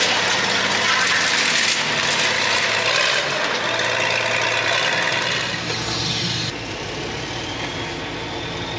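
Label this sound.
demolition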